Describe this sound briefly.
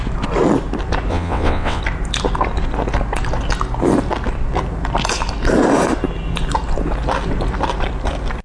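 Close-up eating sounds: wet chewing and lip smacks, with several longer slurps of noodles and spicy broth.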